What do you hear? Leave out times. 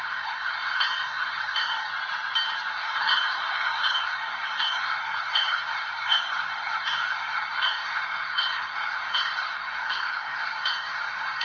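Bachmann model diesel switcher running along the track pulling a cut of cars: a steady whine from its electric motor and gears.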